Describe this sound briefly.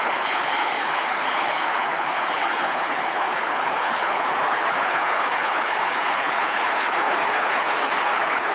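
Electric commuter trains rumbling steadily through a rail yard, blended with traffic noise.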